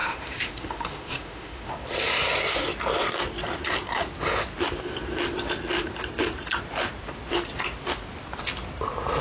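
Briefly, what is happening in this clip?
Cutlery clinking and scraping against a bowl of acorn jelly in slushy iced broth as it is stirred, many small clicks.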